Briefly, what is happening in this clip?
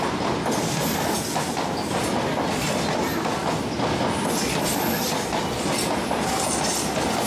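East Coast passenger train passing close by.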